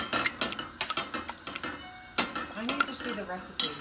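Spatula knocking and scraping against a stainless steel saucepan in irregular clicks while a stick of butter is pushed around to melt.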